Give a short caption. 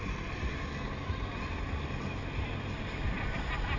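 Steady wind rumble on the microphone of a camera worn by a bungee jumper hanging from the cord.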